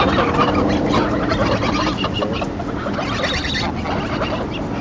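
Greylag geese giving short, low clucking calls, with footsteps crunching on gravel.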